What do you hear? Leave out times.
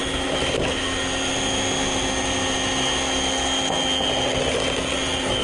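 Electric hand mixer running at a steady speed, its beaters whisking cake batter in a glass bowl as flour goes in.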